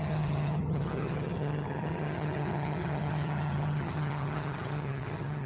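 Race car engines passing at low, steady revs as the cars drive back down the hill in a return convoy after their runs, the sound slowly fading near the end.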